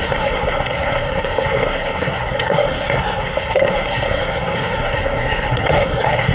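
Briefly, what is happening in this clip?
Mountain bike ride over a muddy gravel track, picked up by a camera mounted on the bike: a steady rumble and hiss of tyres and wind, with frequent sharp knocks and rattles as the bike jolts over the rough ground.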